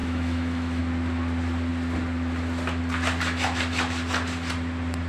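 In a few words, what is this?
fabric scrubbing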